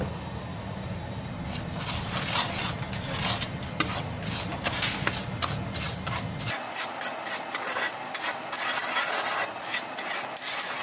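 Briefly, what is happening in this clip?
A plastic spatula stirring and scraping dry white grains around a metal frying pan in quick rasping strokes.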